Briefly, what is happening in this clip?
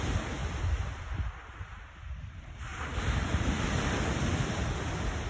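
Lake waves crashing on the shore in repeated surges.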